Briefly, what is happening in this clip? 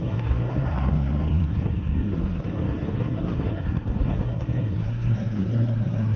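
Onboard sound of a drift car's engine revving hard.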